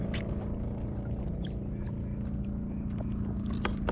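Small engine running steadily at one speed, with a few light knocks near the end.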